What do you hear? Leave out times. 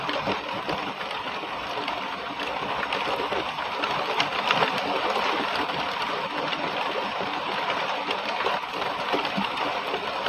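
Heavy rain falling steadily on trees, an even hiss with scattered sharper drops.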